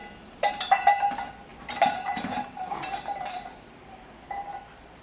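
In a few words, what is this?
dog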